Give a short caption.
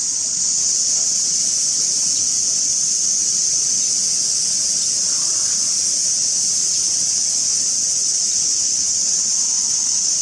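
Cicadas droning in a loud, steady chorus, a high buzzing hiss that never lets up.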